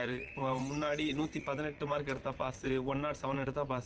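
A man talking continuously, with a bird chirping briefly in the background.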